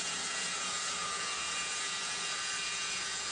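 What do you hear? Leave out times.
Circular saw cutting through 3/4-inch plywood, run along a straight-edge guide.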